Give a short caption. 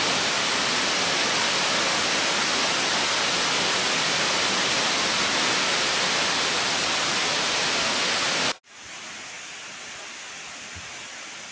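Waterfall: a steady, loud rush of falling water.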